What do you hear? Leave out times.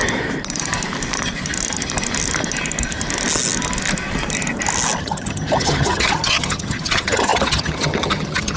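Spinning reel being cranked to bring in a hooked fish, with clicks from the reel and handling, and rustling of clothing against the camera.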